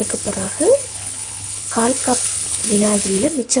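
Spiced chilli-garlic paste sizzling in hot oil in a wok, a steady frying hiss, as vinegar is added to the pan. A voice speaks over it.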